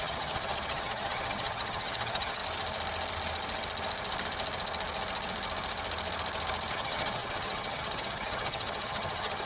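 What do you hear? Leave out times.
Super 8 film projector running, a steady fast mechanical clatter with hiss.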